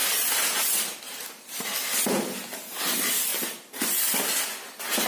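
Grey plastic mailer bag rustling and crinkling as a polystyrene foam package is pulled out of it and handled. The noise comes in uneven bursts, with sharp crackles about two seconds in and near the end.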